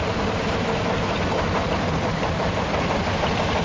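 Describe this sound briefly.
Lanz Bulldog tractor's single-cylinder hot-bulb two-stroke engine running steadily under load as it tows a wooden wagon.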